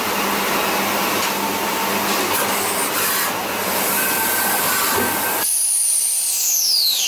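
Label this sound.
CNC lathe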